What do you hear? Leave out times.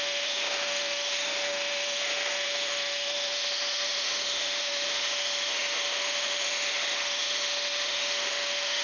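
Angle grinder with a disc grinding concrete while a shop vac draws air through the grinder's dust shroud: a steady whine with one constant tone.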